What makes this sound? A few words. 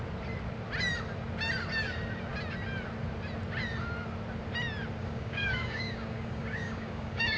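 birds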